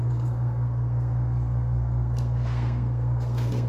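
A steady low hum throughout, with faint brief rustles of food being handled at the table about halfway through and near the end.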